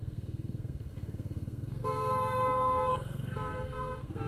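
A vehicle horn honks over a scooter's small engine running: one long blast about two seconds in, then several short toots near the end.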